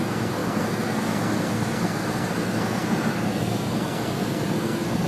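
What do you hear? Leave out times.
Cessna 172's piston engine and propeller droning steadily, heard inside the cabin with airflow noise on final approach.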